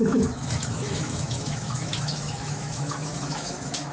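Water running from a handheld shower head in a bathtub, a steady hiss as it sprays over a person and their clothes. A short vocal sound cuts in near the start, and there is a brief knock near the end.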